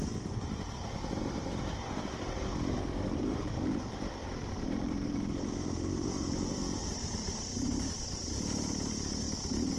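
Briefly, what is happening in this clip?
Dirt bike engine revving up and down while riding slowly over a bush trail.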